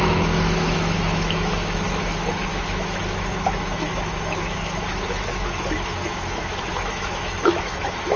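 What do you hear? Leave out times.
Steady trickling, running water from a roadside culvert, with a motorbike passing on the road.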